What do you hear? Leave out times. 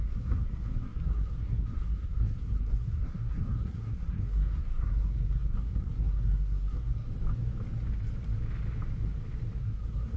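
A car driving along a road: a steady low rumble of engine, tyres and wind buffeting a camera mounted on the car's outside.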